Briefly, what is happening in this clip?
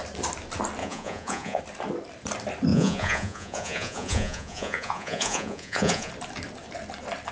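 A pit bull chewing and lapping raw beef tongue slices, a steady run of wet smacking and sloppy bites with irregular clicks of teeth and tongue.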